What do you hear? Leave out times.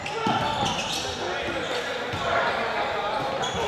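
Basketball being dribbled on a hardwood gym floor amid the continual talk and calls of spectators and players, echoing in a large hall.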